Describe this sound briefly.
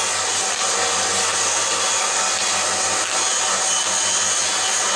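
Electric bench sander running steadily, its motor and abrasive giving a constant whooshing hum.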